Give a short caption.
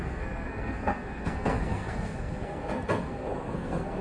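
BDs450 passenger coach running along a branch-line track.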